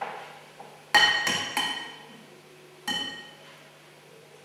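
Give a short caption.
Eggs knocked against the rim of a china plate to crack them: a string of sharp clinks, the plate ringing briefly after each.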